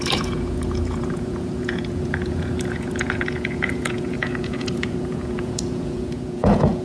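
Thick fruit juice poured over ice cubes in a drinking glass: a faint trickle with small crackles and clicks from the ice, under a steady low hum. A couple of dull knocks near the end.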